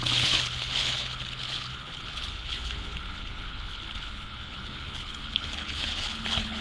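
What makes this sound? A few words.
bubble wrap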